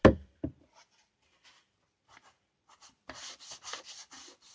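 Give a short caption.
Folded sponge rubbed back and forth over a roughly sanded wooden block, applying water-based stain.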